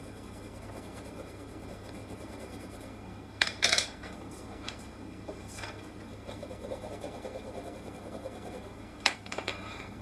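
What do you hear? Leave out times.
Pencil and blending tool rubbing and scratching over drawing paper, with a few sharp taps against the wooden desk, over a steady low hum.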